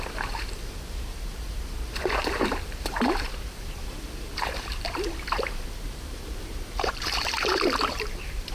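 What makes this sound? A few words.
fish splashing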